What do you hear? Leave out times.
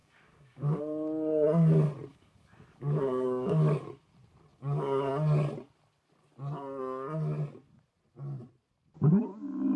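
Lion roaring.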